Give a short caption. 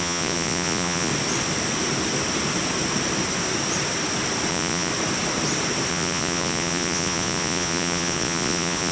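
Steady, high-pitched outdoor insect chorus that holds level throughout, with faint short chirps now and then.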